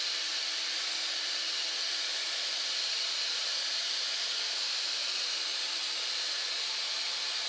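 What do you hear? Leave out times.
Hand-held hair dryer running steadily, blowing air through long wet hair during a blow-dry, a continuous even rush of air.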